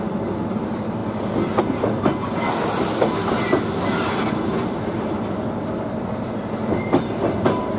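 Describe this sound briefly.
Double-decker passenger coaches of an arriving train rolling past, their wheels running on the rails with a steady rumble and repeated clacks over rail joints.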